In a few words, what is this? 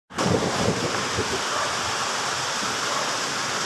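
background noise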